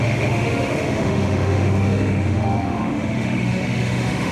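1965 Pontiac GTO's V8 exhaust running as the car pulls away slowly, a low exhaust note that swells about two seconds in.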